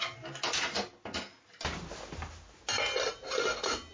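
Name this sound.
cookware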